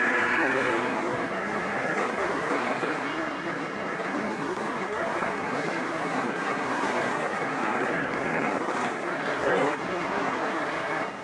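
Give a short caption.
Ski-Doo snowmobile's 800 H.O. two-stroke twin engine running steadily.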